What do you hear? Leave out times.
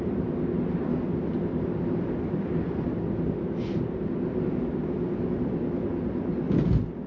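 Steady road and tyre noise inside a Tesla's cabin while cruising, with no engine sound, only the electric car rolling along.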